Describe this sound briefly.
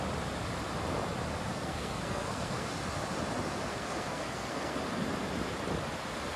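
Ocean surf washing steadily.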